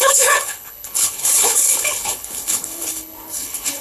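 A short vocal exclamation, then a few dry crackles from water crackers being eaten and their plastic packets being handled, with a faint hum near the end.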